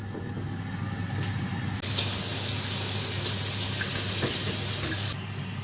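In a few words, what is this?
hiss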